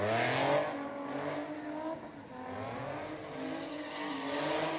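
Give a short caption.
Nissan 350Z's V6 revving up and down hard during a burnout, with tyres squealing throughout.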